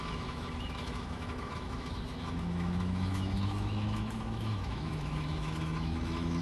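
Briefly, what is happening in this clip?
City-morning ambience: steady rain hiss with birds chirping.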